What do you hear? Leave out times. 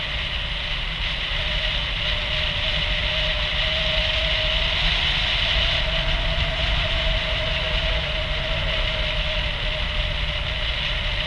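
Airflow rushing over the camera microphone in paraglider flight, a steady rumble and hiss, with a thin steady tone wavering slightly in pitch throughout.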